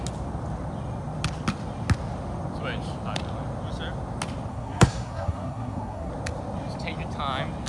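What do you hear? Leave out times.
Volleyball being played on sand: sharp slaps of the ball off players' hands and arms, one at a time and scattered unevenly as rallies go on, over a steady outdoor background hiss.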